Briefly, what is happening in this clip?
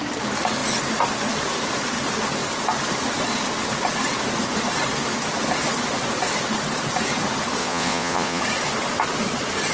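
Wood fire crackling under the cooking stone.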